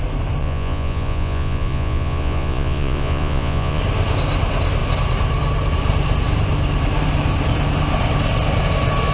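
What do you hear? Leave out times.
Freight train passing: CSX diesel locomotives leading an intermodal train, with a steady rumble of engines and wheels.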